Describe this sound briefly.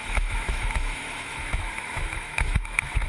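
Wind buffeting a helmet-mounted camera at riding speed, over a Honda CRF450X dirt bike's single-cylinder four-stroke engine running underneath.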